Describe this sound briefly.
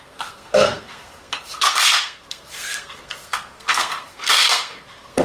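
Woodworking parallel clamps (Bessey K Body Jr) being slid into place and tightened on a glued-up wooden panel: a dozen or so irregular short scrapes and knocks of clamp against wood and bar.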